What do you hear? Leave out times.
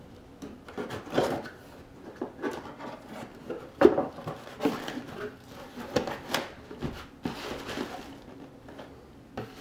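Cardboard boxes being handled and opened on a table: irregular knocks, rustles and scrapes of cardboard and packaging.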